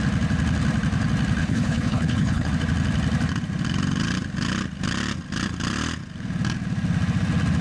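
Two ATV engines running hard under load in a tug of war: a Yamaha Grizzly 700's single-cylinder and a Kawasaki Brute Force 750's V-twin straining against a tow strap. About midway the engine sound falls off and picks up again several times, then it steadies back to a full pull.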